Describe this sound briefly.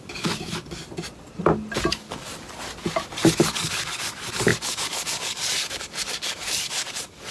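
Stiff bristle wax brush scrubbing wax onto a painted wooden stake in quick, short rubbing strokes.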